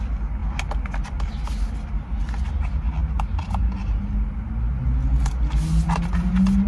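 Small cardboard product box being opened and handled: scattered short clicks and rustles of card and paper, over a steady low rumble.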